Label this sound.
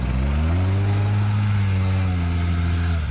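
snowmobile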